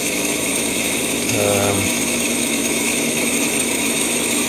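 Small propeller-driven Stirling engine running, with a fast, steady mechanical rattle from its pistons and crank and the whirr of its spinning propeller. It is running in reverse, blowing its air backwards.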